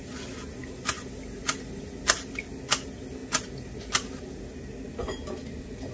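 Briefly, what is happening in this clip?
Wire-mesh strainer being tapped over a wok of frying oil.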